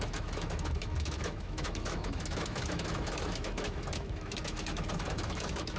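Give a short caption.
Heavy rain and hail pelting a vehicle: a dense, steady hiss of rain broken by many sharp hits.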